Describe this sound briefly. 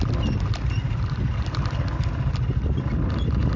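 Motorcycle riding over a rough gravel track: a steady low engine and wind rumble with constant small clattering and knocking from the stony surface.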